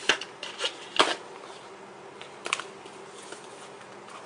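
A cardboard cosmetic palette box being handled and opened: a few sharp clicks and taps, the loudest about a second in, with light rustling between.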